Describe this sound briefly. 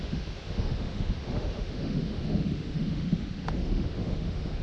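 Wind buffeting the camera microphone.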